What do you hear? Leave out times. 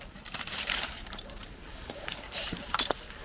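Metal climbing hardware on a tree climber's harness jangling and clinking, with irregular knocks and scrapes as he works his way up a cedar trunk on a rope flip line.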